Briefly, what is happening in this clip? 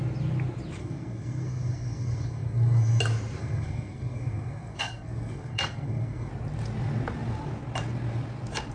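A spoon clinking irregularly against a glass mixing bowl as raw chicken pieces are stirred through a powdered spice mix, about ten sharp clinks with a short ring. A steady low hum runs underneath.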